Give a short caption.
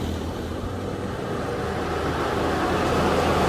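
Honda CB1300's inline-four engine through an aftermarket Arrow exhaust, revving hard as the bike rides past.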